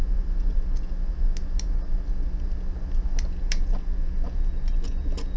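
Handling of a Hikari HK915 desoldering gun: a few scattered sharp plastic clicks as parts of the gun are pressed and fitted, over a steady low hum.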